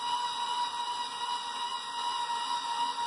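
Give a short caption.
Electric linear actuators of a homemade garden-tractor bucket loader whining steadily as they raise the bucket.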